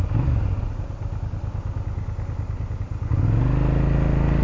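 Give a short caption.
Suzuki motorcycle engine heard from the saddle while riding at low speed. It starts at a low putter.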